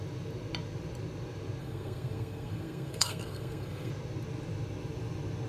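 A metal spoon clinks against a pan as sautéed oyster mushrooms are spooned out, two clinks with the louder one about three seconds in, over a steady low hum.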